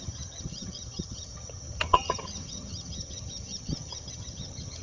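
Insects chirping steadily, a high, rapidly repeating chirp. About two seconds in there is a single sharp click with a brief metallic ring, and a fainter tap near the end.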